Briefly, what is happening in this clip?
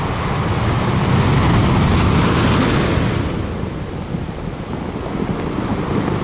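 Shallow surf washing up a sandy beach.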